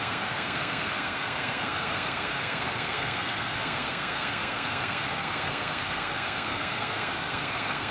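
Mountain stream rushing over rocks: a loud, steady rush of water that stops abruptly.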